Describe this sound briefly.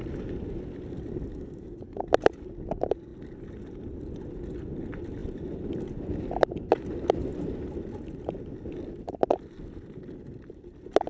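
Mountain bike riding over a dirt trail, heard from a camera on the bike or rider: a steady low rumble of tyres and wind that swells and fades, broken by frequent sharp rattles and knocks, some in quick clusters, as the bike jolts over bumps.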